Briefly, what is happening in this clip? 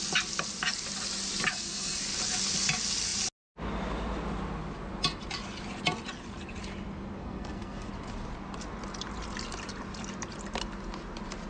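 Beef cubes sizzling in oil in a stainless steel stockpot while a spoon stirs them, with many small clicks of the spoon on the pot.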